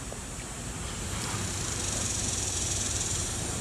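High, fine buzz of insects outdoors, growing louder about a second in and easing off near the end, over a faint steady hiss.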